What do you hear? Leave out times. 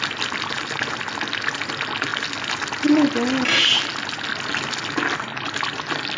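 Alamang (tiny shrimp) with tomato and onion bubbling and sizzling in an aluminium pot as it is stirred with a metal spoon.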